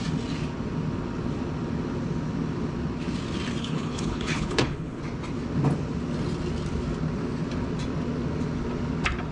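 A steady low rumble, with a few sharp clicks and knocks from plates and food being handled on a glass table.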